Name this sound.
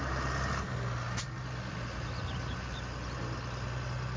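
tractor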